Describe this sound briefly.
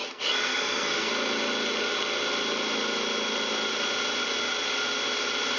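Handheld power drill boring holes through a metal snowplow blade: a few short trigger pulses.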